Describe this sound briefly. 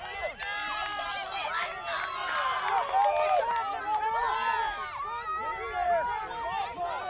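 Spectators and players shouting and cheering over one another during a youth football play.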